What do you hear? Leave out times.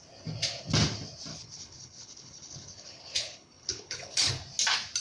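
A bristle brush scrubbing a black-powder revolver frame in soapy water in a stainless steel sink, with water splashing and irregular sharp knocks of metal handling.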